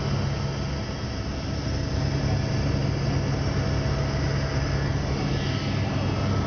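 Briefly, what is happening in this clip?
Helicopter's engine and main rotor running steadily in cruising flight, heard from inside the cabin as a loud, constant hum with a few steady tones over it.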